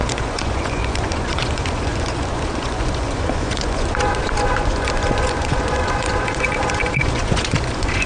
path of seasons, vineyard, piramida - soft rain, wires
12 August 2014, ~20:00